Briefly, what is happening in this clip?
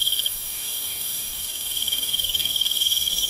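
Crickets trilling at night.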